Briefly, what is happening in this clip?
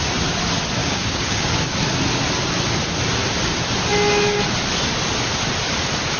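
Heavy rain pouring steadily onto a wet street, an even hiss of rain on pavement and puddles.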